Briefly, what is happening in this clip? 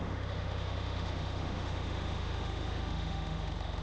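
Tractor diesel engine running steadily at low revs.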